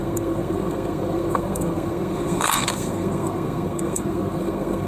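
Small plastic building bricks clicking as they are handled, with a few light clicks and one louder snap about two and a half seconds in, over a steady background hum.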